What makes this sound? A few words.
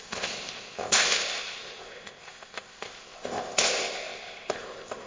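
cricket ball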